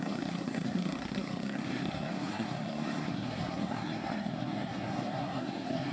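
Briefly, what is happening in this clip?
Several quarter midget race cars' small single-cylinder engines buzzing together as a pack laps a dirt oval, a steady, unbroken drone.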